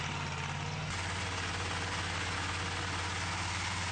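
Engine of a compact sidewalk-cleaning machine running steadily with a deep hum. About a second in, a broad hissing rush joins it as the front rotary brush sweeps fresh snow.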